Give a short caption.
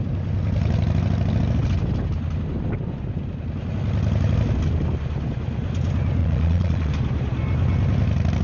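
A car driving over a bridge.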